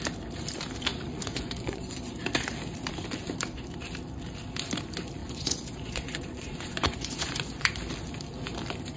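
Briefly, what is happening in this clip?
Black reformed gym chalk chunks crumbled and crushed between the fingers into a dusty pile. The crunching goes on without a break, with many small sharp snaps scattered through it.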